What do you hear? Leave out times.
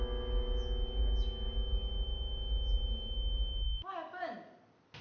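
Upright piano keys banged down together in frustration: a loud crash of many notes at once that rings and slowly dies away.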